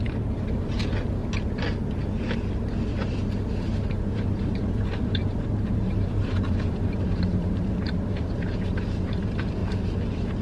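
Close-up biting and chewing of a breaded fried chicken sandwich, with soft crunches and mouth clicks scattered through, over a steady low hum.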